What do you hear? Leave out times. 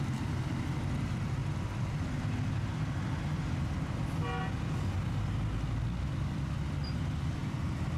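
Steady low rumble of idling truck engines and passing road traffic.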